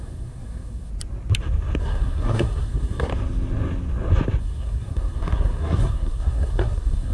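Wind buffeting the microphone in a steady low rumble, with scattered sharp clicks from handling and casting a baitcasting rod and reel.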